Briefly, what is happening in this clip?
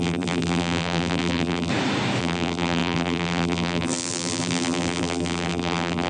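R142 subway train standing at the platform with a steady low hum over loud station noise.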